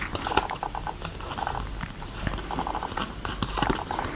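Stiff cardboard game cards being slid and flipped through in the hand: a faint, irregular string of small clicks and rustles.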